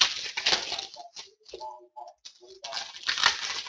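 Baseball trading cards being slid and flipped through by hand, a dry papery rustling in two spells, the second beginning just under two and a half seconds in.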